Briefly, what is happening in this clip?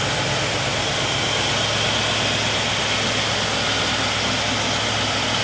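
1972 Buick Riviera's 455 cubic-inch V8 idling steadily.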